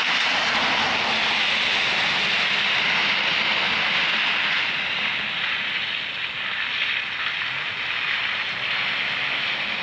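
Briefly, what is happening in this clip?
Road traffic passing on a wet road.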